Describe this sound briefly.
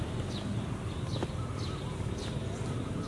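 Outdoor ambience.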